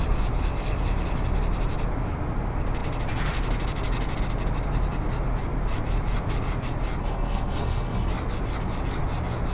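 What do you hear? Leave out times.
Shading on drawing paper with a pencil and a paper blending stump: steady scratchy rubbing in quick back-and-forth strokes.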